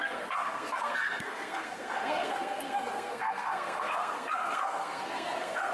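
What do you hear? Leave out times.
Dogs yipping and barking again and again over a steady murmur of crowd voices.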